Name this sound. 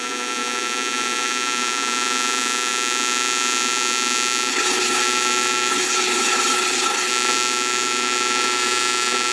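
TIG welding arc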